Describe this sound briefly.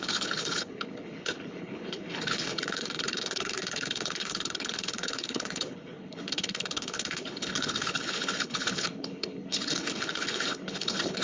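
Wire balloon whisk beating a thick mixture of coffee powder, sugar and hot water by hand in a ceramic bowl to whip it into dalgona coffee foam.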